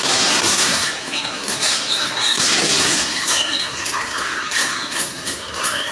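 Boxing-gloved punches landing on a hanging heavy bag: a few separate sharp thuds, two close together near the middle and another near the end, with short high squeaks between them.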